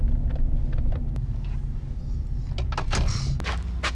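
Pickup truck engine running at idle, with knocks and clunks of a vehicle door being opened and shut about three seconds in.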